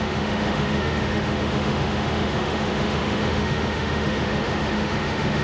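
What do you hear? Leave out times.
Supercharged V8 in a Chevrolet Silverado idling steadily.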